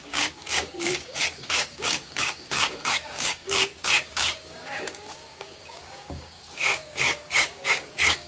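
Fresh cucumber flesh being scraped into shreds by hand, rapid rasping strokes about three a second. The strokes ease off for a couple of seconds past the middle, then pick up again.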